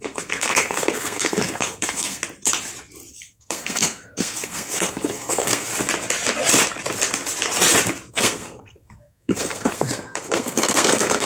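Courier packaging being opened by hand: paper and plastic crinkling and rustling in irregular bursts, with two brief pauses.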